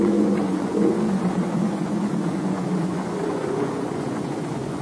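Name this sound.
rain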